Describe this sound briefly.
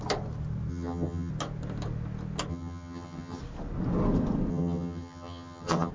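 Sharp clicks and knocks of a door-closer part being handled and fitted into the van's sliding-door mechanism, over a steady low hum.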